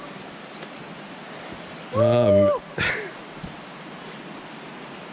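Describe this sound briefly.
A man's wordless groans and 'ooh's of strain from hard hiking, three short ones with rising-and-falling pitch, over a steady high drone.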